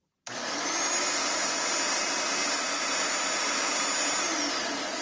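A Bissell Power Partner upright vacuum cleaner switched on about half a second in, its motor running with a loud steady rush and a thin high whine. About four and a half seconds in, the whine falls away and the sound slowly fades as the motor winds down.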